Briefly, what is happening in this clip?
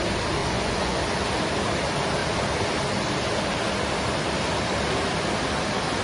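Floodwater rushing through a street and pouring down a flight of steps as a fast torrent, a steady loud rush of water.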